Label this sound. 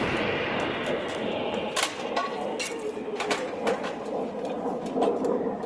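howitzer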